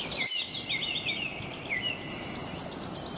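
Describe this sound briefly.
Many birds chirping and calling with insects trilling in short bursts, over a steady rushing hiss like water pouring down the dam's spillway.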